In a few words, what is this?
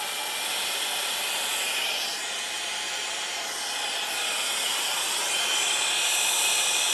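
torch flame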